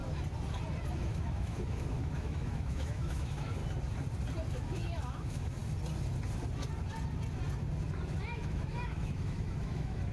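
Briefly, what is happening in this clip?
Street ambience: a steady low rumble of traffic with people's voices in the background and a few light clicks.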